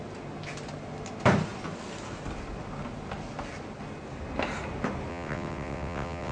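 Kitchen handling sounds as the cooked terrine is dealt with: one heavy clunk about a second in, then a few lighter knocks and clicks, over a steady faint hum.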